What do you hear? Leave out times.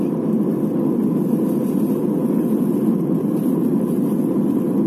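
Steady cabin noise inside an Airbus A320-family airliner during the climb after take-off: the engines and the airflow past the fuselage make an even, loud rush, with a steady hum running under it.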